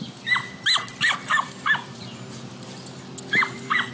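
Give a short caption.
Small dog yapping: about eleven short, high yips in three quick bursts, each yip falling in pitch.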